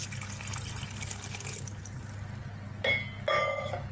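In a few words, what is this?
pouring water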